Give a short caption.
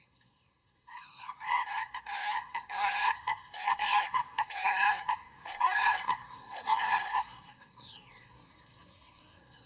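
Common cranes calling.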